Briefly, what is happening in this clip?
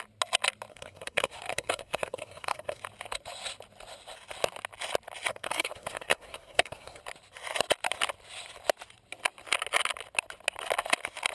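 Mountain bike rattling and clattering down a rough dirt trail, tyres crackling over dirt and leaves.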